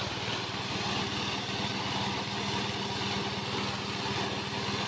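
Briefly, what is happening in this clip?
JG 125 multifunction grass chopper, driven by a small engine, running steadily under load as material is fed through its hopper.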